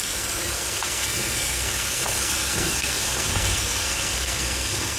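Chopped bitter gourd sizzling as it drops into hot coconut oil for deep frying: a steady hiss with a few faint pops.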